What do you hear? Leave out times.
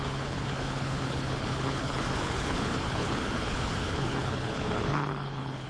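Kawasaki Versys 1000 SE's inline-four engine running under way with rushing wind.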